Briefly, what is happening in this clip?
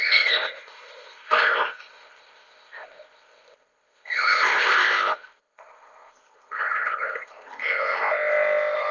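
Horses neighing.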